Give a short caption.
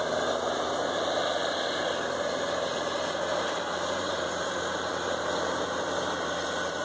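Diesel engines of a feller-buncher and a skidder running steadily, a constant low engine drone with no breaks.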